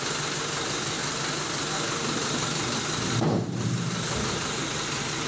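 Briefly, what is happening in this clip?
A truck engine idling steadily.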